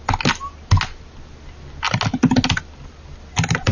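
Computer keyboard being typed on: faint, irregular key clicks, some single and some in quick runs, as a short command is entered and Enter is pressed.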